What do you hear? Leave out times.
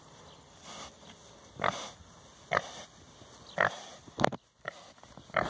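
A show pig grunting.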